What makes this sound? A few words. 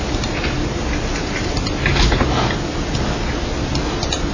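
clicks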